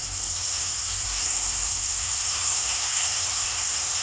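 Chicken in tomato and spice masala sizzling with a steady hiss in a non-stick wok while being stirred with a silicone spatula.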